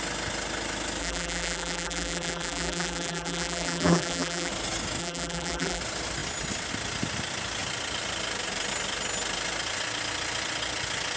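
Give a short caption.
A vehicle engine idling steadily.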